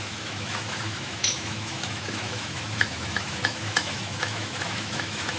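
Kitchen knife cutting firm breadfruit flesh on a wooden cutting board: short, sharp knocks of the blade on the board, one louder knock about one and a half seconds in, then a run of them about two a second from about three seconds in, over a steady low hum.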